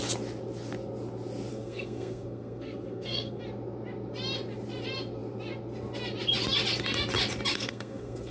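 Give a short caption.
A small bird chirping in short series of quick, high chirps.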